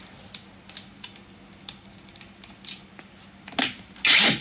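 Small handling clicks of a Makita cordless rivet gun's nozzle head being changed for the largest size, then a loud, short clatter near the end, followed by one more brief one.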